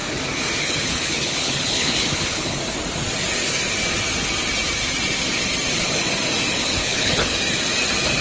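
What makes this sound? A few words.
factory machinery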